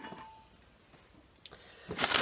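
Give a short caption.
A few light knocks of ornaments and glassware being handled on a table, one leaving a short ringing tone.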